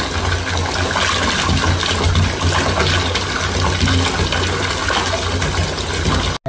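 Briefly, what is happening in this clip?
Bath mixer tap running full, water gushing into a partly filled bathtub.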